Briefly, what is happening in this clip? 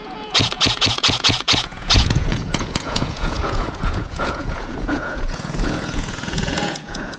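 Airsoft rifle firing long full-auto bursts, a rapid run of sharp shots repeated five or so times with short pauses.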